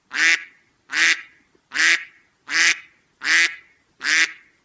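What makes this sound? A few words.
duck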